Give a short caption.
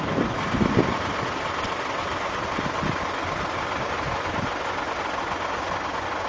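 Dump truck's diesel engine running steadily.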